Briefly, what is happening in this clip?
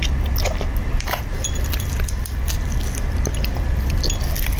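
Close-miked eating sounds of red shrimp meat being bitten and chewed: many short wet clicks and smacks from the mouth, over a steady low hum.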